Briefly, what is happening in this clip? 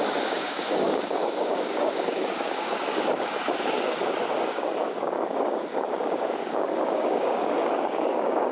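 Road trains driving past.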